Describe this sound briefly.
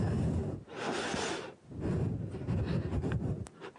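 A woman breathing hard from exertion while holding a plank and lifting one leg: a few long, noisy breaths, one of them a strong, airy exhale.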